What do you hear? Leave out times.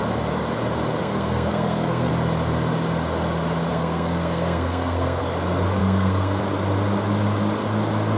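Rushing water of a river's rapids, a steady hiss. Over it a low engine drone from a passing vehicle swells and fades away.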